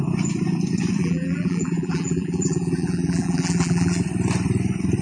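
Motorcycle and scooter engines running as several riders pass one after another over a rough stone road: a steady low engine drone with a few short clicks.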